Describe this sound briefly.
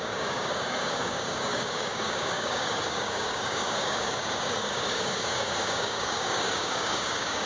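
A waterfall in full flow.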